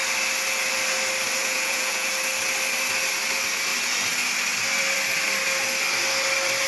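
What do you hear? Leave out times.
Handheld electric angle grinder running under load against the wall at a tiled niche: a steady motor whine under a loud grinding hiss.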